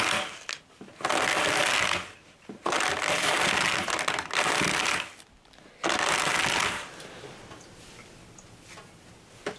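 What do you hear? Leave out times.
Wool being carded on a wooden box carder with nail teeth.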